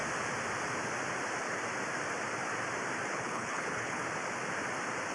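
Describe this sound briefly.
Heavy downpour on a flooded street.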